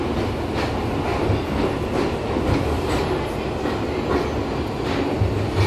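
Inside a moving New York City R62 subway car: a steady rumble of wheels on rail, with clacks over the rail joints at uneven intervals, about one every half second to second.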